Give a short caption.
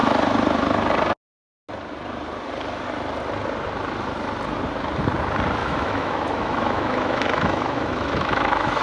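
Leonardo AW139 twin-turbine helicopter running close by.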